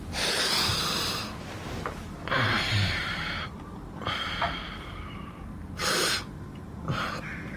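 A man breathing heavily and sniffing in five short bursts, the loudest about six seconds in.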